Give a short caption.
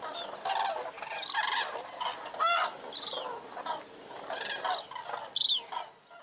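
A flock of common cranes calling: many short trumpeting calls from different birds, one after another and overlapping.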